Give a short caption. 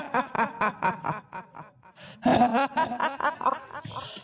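A woman's cackling laugh, the 'hihihi' of the kuntilanak ghost in Indonesian horror lore, in quick staccato pulses. It comes in three runs.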